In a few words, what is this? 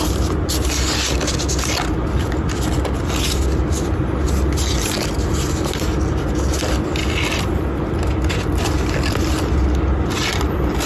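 tissue paper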